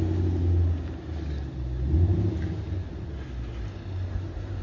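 2005 Mustang GT's V8 engine running as the car moves off at low speed. It is loudest in the first second, swells again about two seconds in, then eases off.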